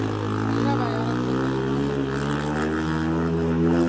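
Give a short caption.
Bajaj Pulsar 220F motorcycle's single-cylinder engine running steadily in deep floodwater.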